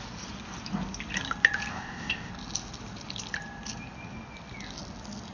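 Lemon juice dripping from a squeezed lemon into a steel pot of hot herbal decoction: faint scattered drips and small clicks. A few of them are followed by a brief ringing tone.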